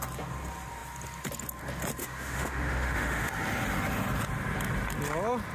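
Clicks and knocks of a mud-caked metal cash box being handled and its lid worked open, over a steady low rumble of road traffic.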